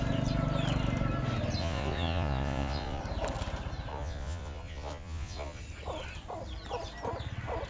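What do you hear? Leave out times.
Chickens clucking in the background in runs of short repeated clucks, with short high chirps scattered throughout.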